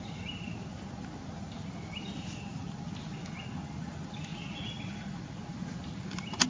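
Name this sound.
vehicle engine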